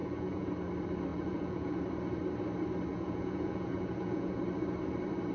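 A steady low mechanical drone with a constant hum, unchanging throughout.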